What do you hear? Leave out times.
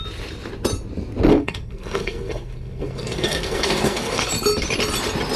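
Metal hand tools clinking and clattering.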